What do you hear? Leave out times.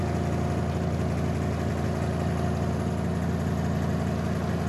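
Electric motor driving a test-rig pump, fed by a variable speed drive at 30 Hz.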